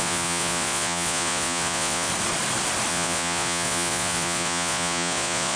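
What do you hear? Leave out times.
Waterfall and the shallow stream below it pouring and splashing over rocks: a steady rush of water, strongest in its high hiss and unchanging throughout.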